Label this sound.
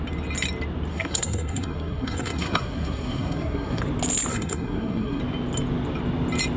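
chain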